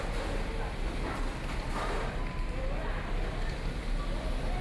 Taichung Station, Taiwan - soundwalk
Arrive at the station, After the underpass, Then out of the station, Zoom H4n+ Soundman OKM II
Zhong District, Taichung City, Taiwan, 8 October 2013, 10:57